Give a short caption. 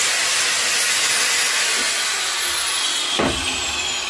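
Electric angle grinder running steadily with a high whine.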